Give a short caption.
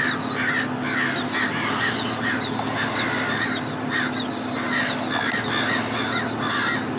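A flock of blackbirds calling all around.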